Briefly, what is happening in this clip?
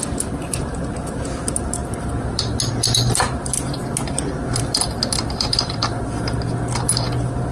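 Light, irregular metallic clicks and taps as short bolts are fitted by hand into the aluminium case of a DCT470 dual-clutch transmission.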